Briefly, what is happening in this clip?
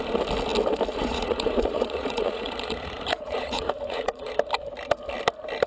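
Wind rushing over a bike-mounted camera's microphone while riding a mountain bike, with tyres rolling and the bike and camera mount rattling over rough trail.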